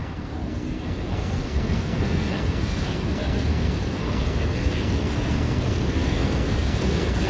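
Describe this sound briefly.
Freight cars of a Norfolk Southern train rolling past: a steady rumble and clatter of steel wheels on rail.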